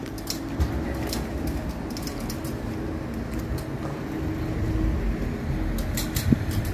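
Outdoor street ambience: a steady low rumble, with scattered light clicks and taps throughout.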